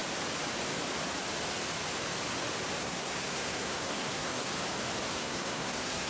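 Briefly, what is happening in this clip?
Waterfall pouring: a loud, steady rush of falling water, unbroken throughout.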